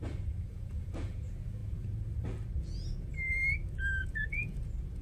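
Female white-rumped shama giving a few clear whistled notes about halfway through: one held note, then three short notes stepping up in pitch. Under them run a steady low rumble and faint clicks about once a second.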